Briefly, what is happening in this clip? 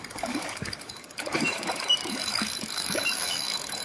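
German wirehaired pointer wading through shallow water over stones.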